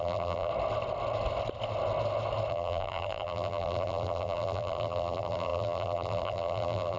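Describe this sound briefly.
Steady wind and road noise on the microphone of a handlebar-mounted camera on a road bike riding along a paved road, with a few faint clicks.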